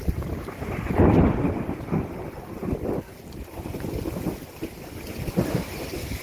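Strong storm wind blowing in gusts and buffeting the microphone, loudest about a second in, with smaller gusts later.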